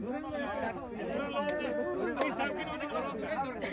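Several men talking at once in overlapping chatter, with a few short sharp clicks in between.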